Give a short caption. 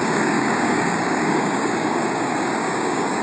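Storm-surge surf breaking offshore and washing up a sand beach among rocks: a steady rush of broken water.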